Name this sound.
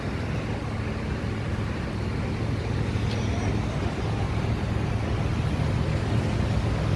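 car engine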